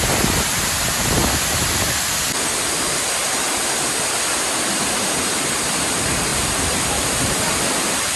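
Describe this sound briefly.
Varone waterfall pouring into its enclosed rock gorge: a steady, dense rush of falling water.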